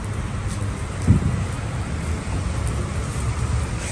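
Steady rain on wet pavement over a low, even rumble of wind and traffic, with a short low sound about a second in.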